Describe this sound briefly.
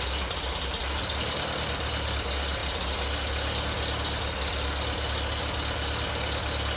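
Farmall A tractor's four-cylinder engine running steadily on a cold start in freezing weather, a loud, even low hum.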